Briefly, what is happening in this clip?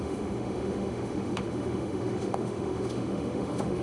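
Newborn puppies suckling at their mother.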